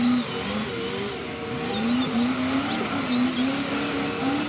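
Large Caterpillar wheel loader's diesel engine working under load, its pitch rising and falling again and again as it revs up and eases off, with a steady hiss.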